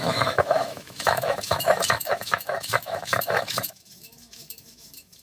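Sil-batta grinding stone: the hand stone is worked back and forth over the flat stone slab, crushing garlic cloves, green chillies and coriander leaves in quick repeated strokes, about four or five a second, that stop about three and a half seconds in.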